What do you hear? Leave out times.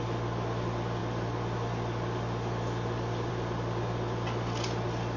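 A steady low hum of kitchen room tone.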